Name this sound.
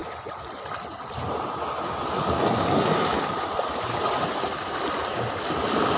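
waves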